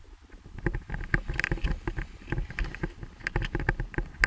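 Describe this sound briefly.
Wind rushing over the camera microphone.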